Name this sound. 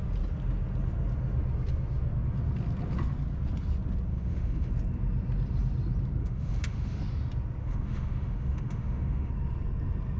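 truck engine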